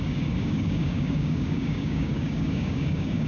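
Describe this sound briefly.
Steady cabin noise inside an Airbus A320-232 in flight: a constant low drone of airflow and its IAE V2500 turbofan engines, heard by a window seat.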